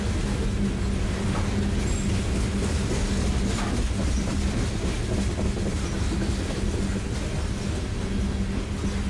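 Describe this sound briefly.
Coal train's open-top hopper cars rolling past at speed: a steady rumble of steel wheels on rail, clattering over the rail joints, with a steady low hum.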